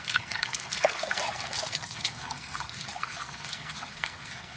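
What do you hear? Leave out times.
Shallow creek water running and trickling over a concrete channel.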